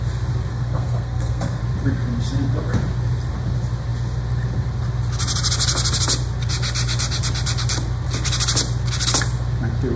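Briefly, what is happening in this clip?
Hand sanding with 320-grit sandpaper.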